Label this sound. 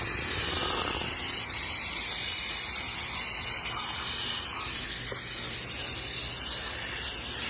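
spray can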